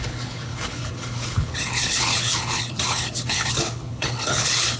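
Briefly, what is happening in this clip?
A slotted metal spoon stirring a thin tomato sauce in a stainless steel saucepan, scraping and clinking against the pot's sides and bottom.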